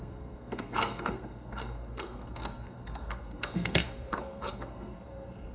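Irregular light clicks and taps, about a dozen, as the bolts on a bicycle handlebar stem's faceplate are worked loose by hand and tool.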